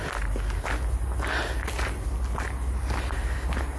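Footsteps of a person walking at a steady pace, a footfall about every two-thirds of a second, with a short high note about three-quarters of the way through.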